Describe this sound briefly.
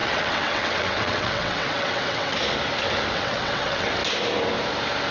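Diesel loader engine running steadily as it sets a log on a sawmill bed and backs away.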